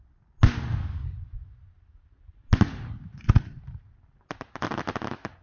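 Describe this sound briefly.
Aerial firework shells by Chiarappa Fireworks bursting overhead: about a dozen sharp bangs, several in close pairs, each trailing into a rumbling echo.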